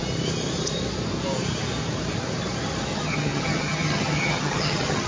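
Steady, loud outdoor background noise, like a continuous roadway hum, with faint indistinct voices.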